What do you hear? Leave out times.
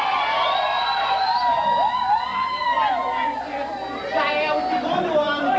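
Several people talking at once, overlapping chatter with no single clear voice.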